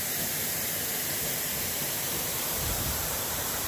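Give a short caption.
Waterfall pouring into a rock pool: a steady, unbroken rush of falling water.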